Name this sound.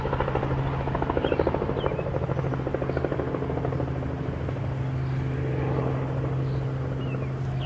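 engine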